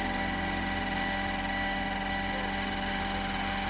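Scale RC helicopter's main and tail rotors and drivetrain running at flight speed as it settles from a low hover onto the pad: a steady hum with a constant high whine over it.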